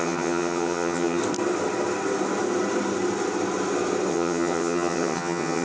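Screw-type cone log splitter running steadily, its threaded cone spinning with no log on it, a constant motor hum and whine.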